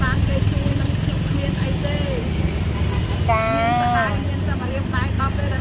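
A woman talking over a steady low background rumble.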